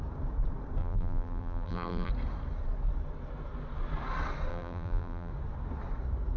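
Car driving, heard from inside through a dashcam: steady low road and engine rumble, with a swell of broader noise about four seconds in.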